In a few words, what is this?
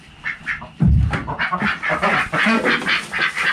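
ducks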